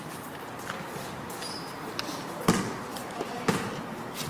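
A basketball bouncing on a hard tiled court: one sharp bounce right at the start and two more about a second apart later on.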